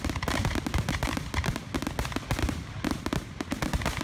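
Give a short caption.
Fireworks grand finale heard from close beneath: a dense, unbroken barrage of aerial shell bursts and mortar launches, so rapid that the reports run together into one loud, rumbling din.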